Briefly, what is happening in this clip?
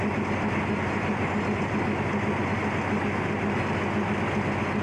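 Alsthom AD24C diesel-electric locomotive's engine running loud and steady as it starts the train away from the station.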